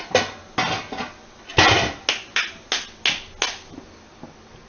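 A series of about eight sharp metal clanks and knocks with brief ringing, the loudest a little under two seconds in: the metal parts of a barrel cooker and its grill grate being handled and set in place.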